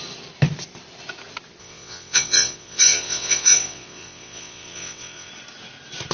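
A steel spoon clinking against a glass of water as honey is spooned in. A handful of sharp clinks, the loudest cluster about two and a half to three and a half seconds in.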